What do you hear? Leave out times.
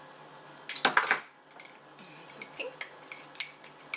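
Kitchen utensils and dishes clinking and clattering.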